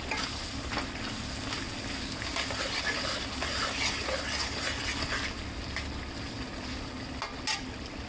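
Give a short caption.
Chicken, onion and capsicum masala sizzling in a pan while a metal spatula stirs it, clicking and scraping against the pan.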